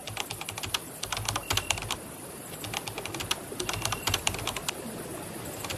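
Typing on keys: several quick bursts of key clicks with short pauses between them.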